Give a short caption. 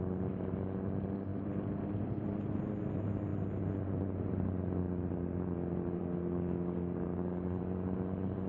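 Motorcycle engine running at fairly steady revs while riding, over a steady rushing noise. The engine note drifts slowly up and down.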